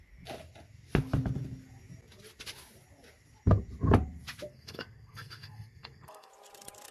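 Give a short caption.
Cordless impact wrench, a DeWalt XR, firing in a dozen or so short bursts as it runs wheel nuts onto a car's rear wheel studs. Scattered clicks and knocks come before them.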